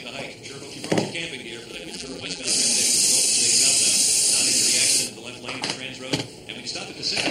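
An aerosol spray can gives one steady hiss lasting about two and a half seconds, with a few short knocks from handling before and after it.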